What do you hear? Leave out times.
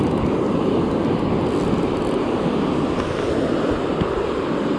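Steady rush of breaking surf and wash over the sand, an even rumbling noise with no separate events.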